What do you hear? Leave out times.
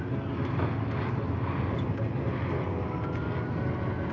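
Steady low engine roar.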